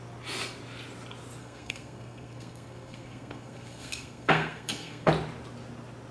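Eating sounds: a utensil scraping and clinking in a ceramic bowl, with a cluster of sharp, loud clicks and smacks in the second half. A steady low hum runs underneath.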